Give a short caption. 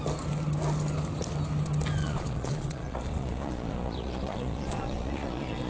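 A person and a dog walking on a concrete marina pontoon: footsteps and many light clicks and taps.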